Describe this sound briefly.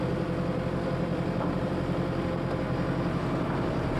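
JCB 542 telehandler's diesel engine running steadily as the machine works.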